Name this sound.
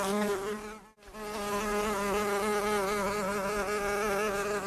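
fly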